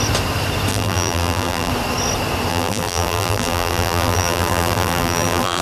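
Night-time ambience: a cricket chirping in short, high chirps about once a second over a low steady rumble, with a brief rush of noise near the end.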